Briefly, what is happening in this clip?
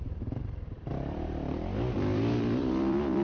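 Motocross dirt bike engine on a dirt track, heard up close from the bike, its pitch repeatedly rising under throttle and falling off as the rider rolls off.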